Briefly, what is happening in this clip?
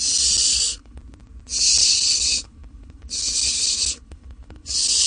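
Barn owl nestlings hissing over and over: the breathy 'snoring' food-begging call of barn owl chicks.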